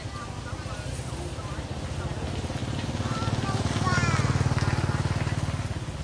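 A small engine running steadily with a fast, even low putter, growing louder about four seconds in. A few short high calls sound over it near the middle.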